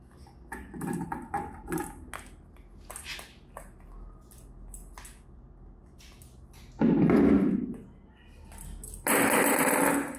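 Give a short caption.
A blue-and-gold macaw playing with small plastic toys on a wooden tabletop: a run of taps, knocks and rattles as it beaks and pushes them.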